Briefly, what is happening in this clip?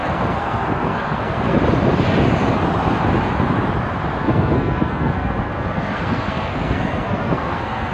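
Steady outdoor rumble of an Airbus A380 on final approach, mixed with road traffic and wind on the microphone, the level swelling and easing a few times.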